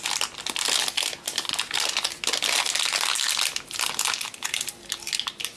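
Thin clear plastic bag crinkling and crackling in the hands, in quick irregular bursts, as a small mount part is worked out of it.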